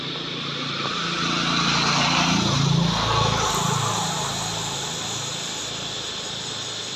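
A motor vehicle passing on the road, its engine sound rising to a peak about two and a half seconds in and fading away, over a steady high buzz of insects.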